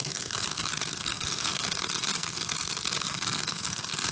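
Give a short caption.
A handheld sparkler firework burning, giving off a dense, continuous crackle of rapid pops and fizzing as it throws sparks.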